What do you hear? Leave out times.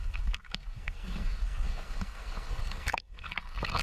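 Pond water sloshing and splashing against a camera held at the surface while a swimmer paddles on an inner tube, with a heavy low rumble and irregular splashes.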